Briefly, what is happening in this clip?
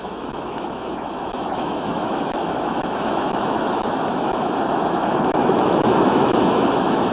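Sea surf breaking and washing onto a sandy beach. The noise swells and eases several times as the waves come in.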